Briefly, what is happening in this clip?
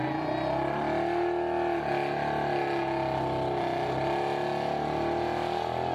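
Several single-cylinder motorcycle engines revving hard under load in a rope tug-of-war, a Royal Enfield Bullet 350 against two 100 cc commuter bikes.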